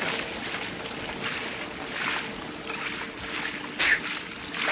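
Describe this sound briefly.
Sea waves washing against a rocky shore with wind buffeting the microphone, in uneven rushes.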